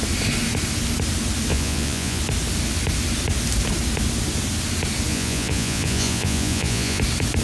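Light, irregular taps of a stylus on a tablet's glass screen, one or two a second, some sharper than others, over a steady low hum.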